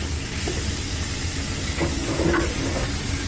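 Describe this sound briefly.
A serving spoon knocking and scraping against a cooking pot and a ceramic serving dish now and then as thick spinach-and-potato curry is spooned out.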